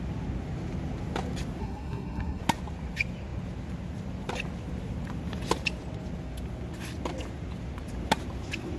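Tennis balls being struck by racquets and bouncing on a hard court during a practice rally: a series of sharp pops every second or two, over a steady low rumble.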